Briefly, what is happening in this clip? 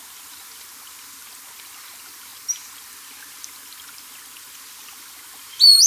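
Pacific-slope flycatcher calling.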